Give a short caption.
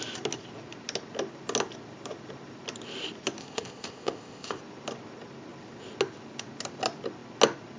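Metal loom hook clicking and tapping against the plastic pegs of a rubber-band loom as the bottom bands are hooked up and over each peg: a run of light, irregular clicks and small snaps.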